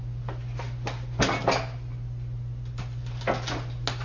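Metallic clanks and knocks from the cast-iron frame of a Chandler & Price platen press being tipped and shifted on wooden pallets, the loudest pair about one and a half seconds in and a few more near the end. A steady low hum runs underneath.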